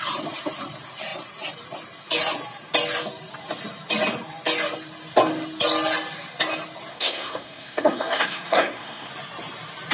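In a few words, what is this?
stirring spatula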